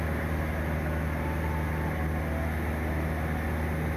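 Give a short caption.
Steady drone of a CubCrafters Carbon Cub EX's four-cylinder piston engine and propeller in cruise, heard inside the cockpit. It holds one even pitch throughout.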